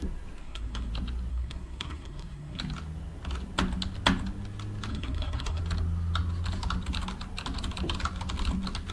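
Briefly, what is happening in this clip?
Typing on a computer keyboard.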